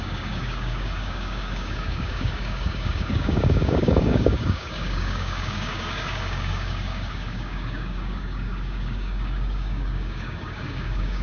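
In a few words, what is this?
diesel engine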